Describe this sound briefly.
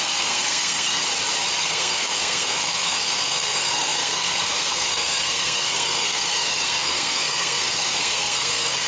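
Large band sawmill cutting lengthwise through a teak log: a steady, noisy mechanical whir from the running blade and carriage, with a faint hum.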